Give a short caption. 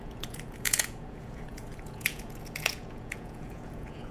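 Close-miked chewing of king crab meat, with scattered sharp clicks and cracks of crab shell and fork being handled.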